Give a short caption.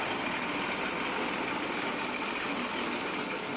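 Small single-cylinder stationary engine driving a maize sheller: it starts abruptly on a pull of the recoil starter and runs steadily, with maize cobs being fed through and stripped of their kernels.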